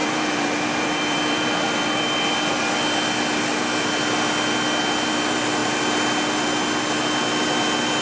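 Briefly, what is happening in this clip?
Industrial plastics-processing machinery running steadily: an even mechanical hum with a constant low tone and a thin high whine.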